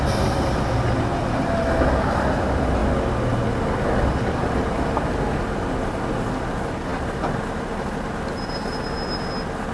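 Steady low engine rumble and road noise inside a lorry cab as the truck slows to a stop behind another lorry, growing slightly quieter over the last few seconds.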